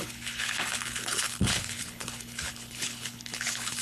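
Plastic bubble wrap crinkling and crackling as it is pulled off a glass jar candle, with a dull thump about one and a half seconds in. A faint steady hum sits underneath.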